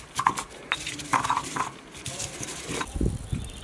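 Marble pestle knocking and grinding against a marble mortar while crushing garlic and parsley. There are sharp clicks in the first two seconds, then duller thumps near the end.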